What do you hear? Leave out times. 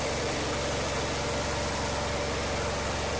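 Mini rice huller running steadily under power, driven by its small petrol/LPG combo engine, with a constant engine hum and milling noise while it hulls paddy.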